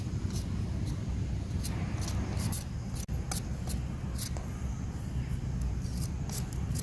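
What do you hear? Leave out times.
Metal vegetable peeler scraping the skin off a raw sweet potato in short, quick, repeated strokes, over a steady low rumble.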